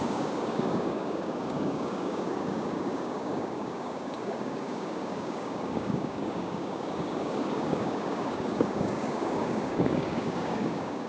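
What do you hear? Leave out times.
Waves washing against the shore, mixed with wind buffeting the microphone, as a steady rushing noise.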